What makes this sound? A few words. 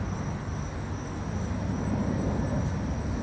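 jet aircraft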